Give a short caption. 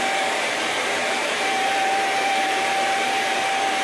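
Handheld hair dryer running on its low setting, blowing air with a steady whine.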